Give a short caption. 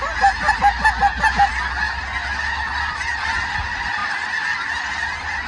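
A huge flock of snow geese calling overhead, a dense, continuous din of high yelping honks.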